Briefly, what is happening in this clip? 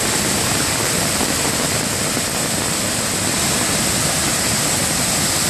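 Waterfall and stream in flash flood: a large volume of muddy storm water pouring over rock ledges and churning below, a steady unbroken rush of water.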